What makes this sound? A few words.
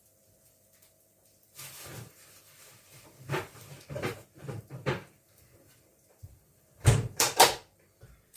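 spoon and pan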